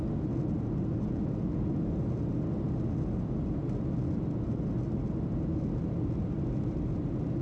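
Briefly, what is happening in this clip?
Steady cabin roar of a Boeing 737-700 in flight, heard from a window seat beside the wing: the CFM56-7B engines and rushing airflow as an even, low noise that does not change.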